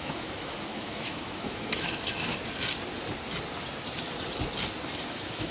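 Folding shovel scraping and tapping in loose soil: a few short, irregular strokes. Under them runs a steady, high insect drone.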